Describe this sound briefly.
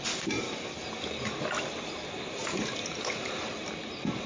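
Hand swishing green beans in a bowl of water, with scattered small splashes and drips.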